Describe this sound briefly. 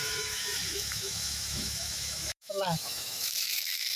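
Oil sizzling loudly as onions and spice paste fry in a kadai over a wood fire.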